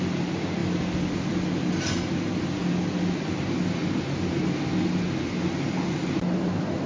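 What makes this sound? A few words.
appliance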